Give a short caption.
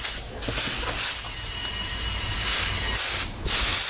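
Compressed air hissing steadily into a tire through an inflator chuck on the valve stem, with several sharp pops scattered through it as the tire is inflated to seat its beads on the rim.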